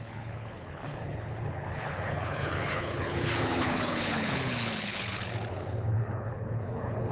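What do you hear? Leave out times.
WWII piston-engine fighters (P-40 Warhawk, P-38 Lightning, P-51 Mustangs) making low passes. Their V-12 engines swell as each plane comes in and drop in pitch as it goes by, four passes in all.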